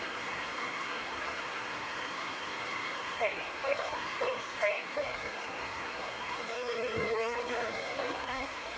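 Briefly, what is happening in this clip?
Redkey W12 cordless wet-and-dry vacuum-mop switched on, its motor spinning up to a steady whine and running as it vacuums and mops the floor.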